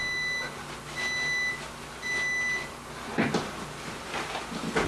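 Microwave oven beeping three times, each beep about half a second long and a second apart, signalling that its heating cycle has ended. Then two sharp knocks, the first being the loudest sound.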